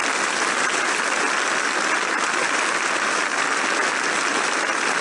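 A large crowd applauding, swelling in at the start and then holding steady.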